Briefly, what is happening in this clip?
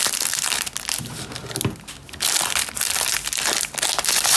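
Crinkly plastic snack wrappers of individually wrapped soft cakes being handled, squeezed and bunched together in the hands: a near-continuous crackling with a few short pauses.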